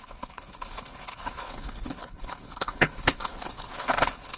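Plastic packaging crinkling and rustling in the hands as a bubble-wrapped parcel is pulled from a plastic mailer bag. Sharper crackles come about three seconds in and again near the end.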